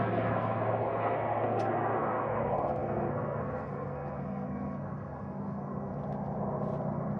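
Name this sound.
airplane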